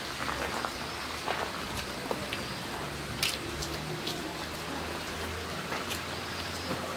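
Steady outdoor background hiss with a faint low hum, broken by a few short light clicks, the loudest about three seconds in.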